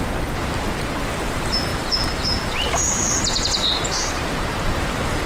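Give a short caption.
Steady outdoor marsh ambience, an even background hiss.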